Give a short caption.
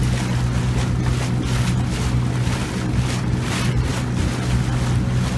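Boat motor running steadily at cruising speed, a constant low hum, with water rushing past the hull and wind gusting on the microphone.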